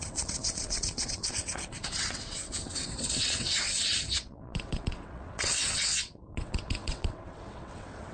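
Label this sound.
scraping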